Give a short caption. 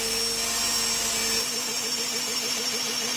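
Mafell FM 1000 router spindle on a DIY CNC mill whining steadily at about 14,000 rpm while a thread mill cuts M5 threads into an aluminium plate, over the hiss of a compressed-air blast.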